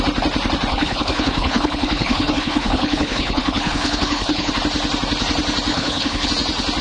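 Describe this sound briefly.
Engine-driven mobile circular sawmill running steadily, its big circular blade ripping old coconut timber into planks and beams.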